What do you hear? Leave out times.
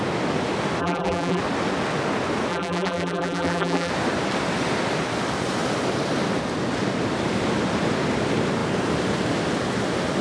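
Steady wash of ocean surf: even noise of breaking waves with only slight swells in level.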